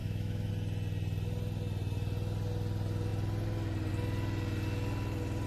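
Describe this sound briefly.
Ramrod 950 stand-on mini skid steer engine running steadily.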